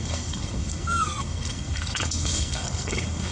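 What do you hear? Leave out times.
A troop of long-tailed macaques foraging on the ground.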